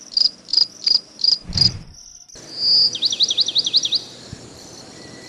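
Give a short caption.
Crickets chirping.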